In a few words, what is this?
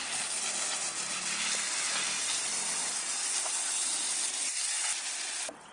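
garden hose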